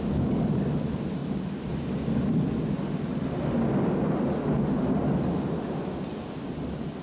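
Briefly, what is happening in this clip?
Thunderstorm: heavy rain falling steadily.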